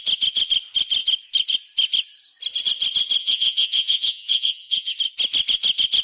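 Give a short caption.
Kingfisher call.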